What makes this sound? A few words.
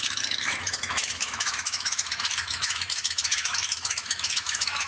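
motorcycle engine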